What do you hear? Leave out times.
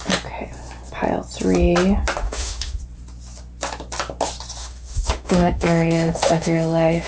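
A deck of oracle cards being shuffled by hand: irregular quick flicks and slaps of cards against each other, with cards drawn and laid down.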